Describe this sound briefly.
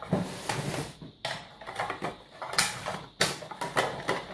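Plastic frames of an Apidea mating box being fitted together and pushed into its polystyrene box.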